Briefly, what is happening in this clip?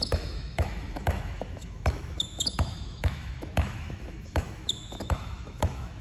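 Basketball dribbled on a plastic tile gym floor, each bounce echoing in a large hall. A few single bounces come first.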